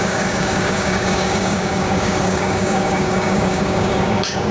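Hot oil ladled onto a bowl of Sichuan boiled fish, sizzling over the steady drone of commercial kitchen equipment. Two sharp clinks, like a ladle against the bowl, come near the end.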